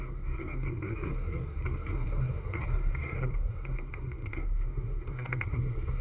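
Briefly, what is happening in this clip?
Wind rushing over a hang glider's wing-mounted camera microphone in flight: a steady low rumble.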